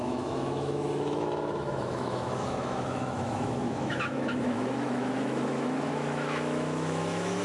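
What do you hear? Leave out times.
G-body Chevrolet Malibu's engine revving hard through a burnout, spinning its rear tires. The engine note holds steady.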